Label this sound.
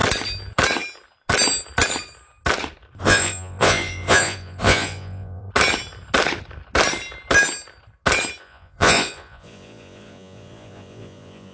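pistol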